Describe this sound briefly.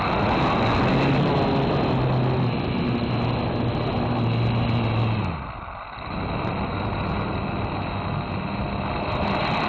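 Foam RC airplane's electric motor and propeller running loudly and steadily, starting abruptly after a short burst.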